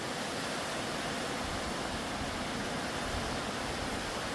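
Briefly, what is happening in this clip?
Heavy tropical downpour with strong wind, heard from under a corrugated metal porch roof: a loud, steady rush of rain.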